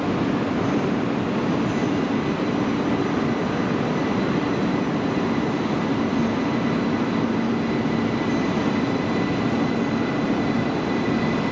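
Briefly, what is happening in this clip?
E2 series Shinkansen train running slowly along a station platform, coupled to an E3 series set. Its electric drive gives a steady hum and whine over the rolling noise of the wheels.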